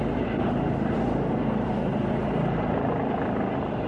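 Helicopter rotor and engine noise, a steady rumble, as the medical helicopter approaches to land. It fades a little near the end.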